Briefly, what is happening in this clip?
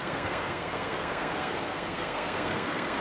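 TGV high-speed trains moving slowly through a station, giving a steady noise of wheels on rails and running gear with a faint hum.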